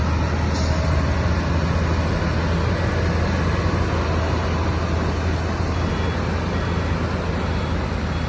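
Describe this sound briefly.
Heavy diesel earthmoving machinery running under load, a steady low engine drone.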